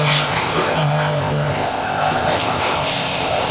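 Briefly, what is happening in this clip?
Rally car engine held at high, nearly steady revs as the car spins donuts, the wheels spinning and smoking on the tarmac.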